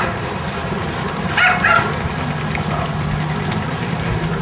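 A dog barks twice in quick succession, short high-pitched play barks, about one and a half seconds in, during rough play between dogs.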